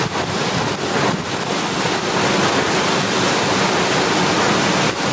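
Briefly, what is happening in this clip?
Heavy rain and strong gusty wind in a thunderstorm, a steady loud rush with wind buffeting the microphone.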